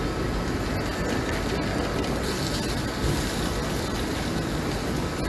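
Sliced onion frying in oil in a pan, a steady sizzle, with a few light clicks of the spatula against the pan as it is stirred.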